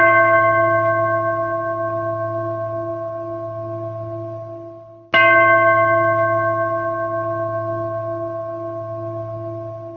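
A deep bell struck twice, about five and a half seconds apart, each stroke ringing long and slowly fading.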